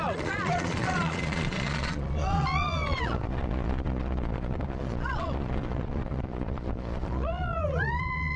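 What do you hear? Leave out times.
Riding an RMC hybrid roller coaster: a steady rush of wind over the microphone and the train running on its track, with riders letting out several long rising-and-falling screams.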